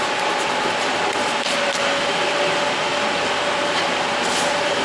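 Steady hum and hiss of trout-hatchery equipment, with a faint steady tone running through it. Three light clicks come a little over a second in.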